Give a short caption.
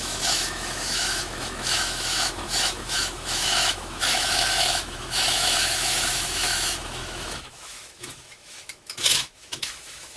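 Scroll saw with a reverse-tooth blade cutting a fretwork pattern in thin wood: a steady, fast rasping over the saw motor's hum.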